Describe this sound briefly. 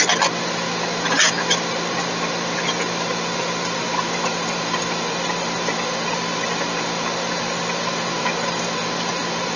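Steady background hiss and electrical hum.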